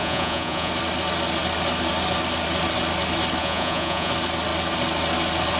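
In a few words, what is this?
lathe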